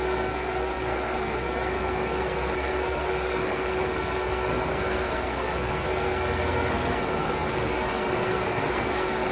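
TOS FA4V vertical milling machine running its cross-travel power feed, the saddle traversing slowly: a steady motor and gearbox hum with one constant tone.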